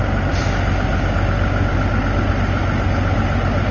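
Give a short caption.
Heavy diesel truck engine running steadily at a constant speed, with a deep even hum. Two brief faint ticks come through late on.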